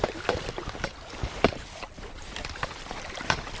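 Scattered knocks and clicks with water sloshing around a kayak as a shot duck is picked up out of the marsh water; the sharpest knocks come about one and a half seconds in and near the end.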